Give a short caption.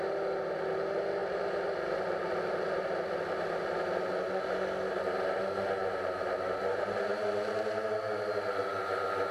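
Quadcopter drone's motors and propellers whining steadily, recorded from the drone's own onboard camera.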